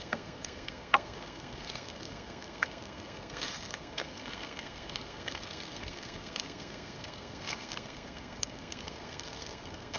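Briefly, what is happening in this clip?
Campfire wood embers crackling under fish roasting on sticks: sparse, irregular sharp pops and short hissy spurts over a faint steady hiss.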